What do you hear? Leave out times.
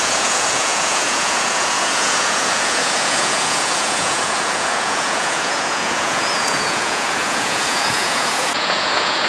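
A steady rushing outdoor noise with no distinct events.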